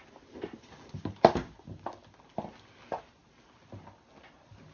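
Scattered soft knocks and rustles of a person shifting about and handling things, irregular and loudest about one and a half seconds in, then fewer and fainter.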